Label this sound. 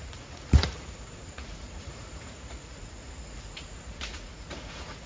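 knock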